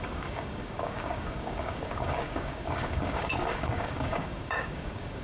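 Hand whisk beating cake batter in a plastic mixing bowl: irregular wet stirring with small clicks and scrapes of the whisk against the bowl, and one sharper knock near the end.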